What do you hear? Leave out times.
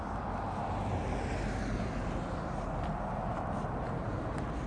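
Street traffic: cars passing one after another over a steady rumble.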